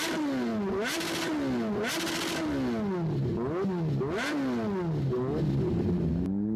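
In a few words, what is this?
motorcycle exhaust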